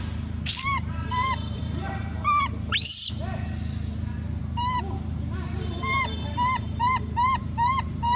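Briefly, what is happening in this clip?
Baby monkey crying: a run of short, arched whimpering calls, with three louder shrill calls that rise steeply in pitch. These are a hungry infant's begging calls for its mother's milk.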